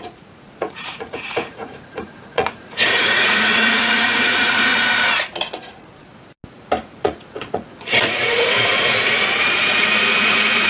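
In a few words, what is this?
cordless drill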